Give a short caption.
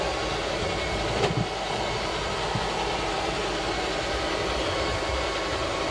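SilverCrest robot vacuum cleaner starting up in automatic mode and running: its motor and brushes give a steady rushing noise, with a few sharp clicks along the way.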